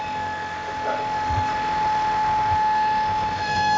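Bondi Beach shark alarm sounding one steady, unbroken tone, the signal for surfers and swimmers to leave the water because a shark has been sighted.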